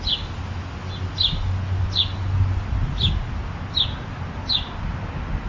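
Repeated sharp chip call, seven short, quickly falling high notes evenly spaced about one a second, from a small animal calling out of view.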